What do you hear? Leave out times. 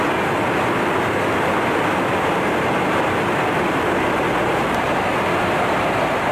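Steady rushing roar of jet aircraft in flight, engine and wind noise.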